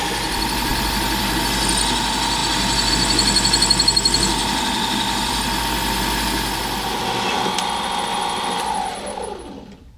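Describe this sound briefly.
Small benchtop metal lathe running and turning aluminum stock, a steady motor hum with a high whine.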